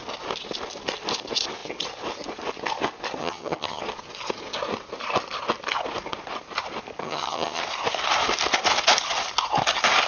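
Ice being chewed, a rapid run of crisp crunches. From about seven and a half seconds in, a louder, denser crunching scrape as gloved hands dig through crushed frost ice in a plastic tray.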